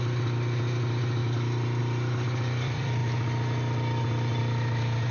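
Ski-Doo MX Z Rev snowmobile's Rotax two-stroke engine idling steadily, a low even drone with no revving.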